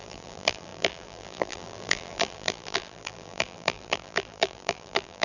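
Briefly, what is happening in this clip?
Manly Blaze knife's 4 mm D2 steel blade chopping into a stick of resinous pine on a stump.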